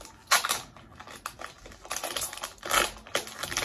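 Foil wrapper of a Pokémon trading card booster pack crinkling as it is handled and opened, in a run of short rustles.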